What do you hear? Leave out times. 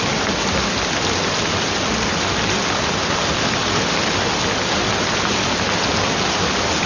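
Gentle rain falling steadily: an even hiss with many small scattered drop taps.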